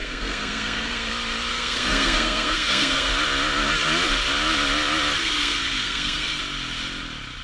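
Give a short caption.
Kawasaki KX450F four-stroke motocross engine, heard from the rider's helmet.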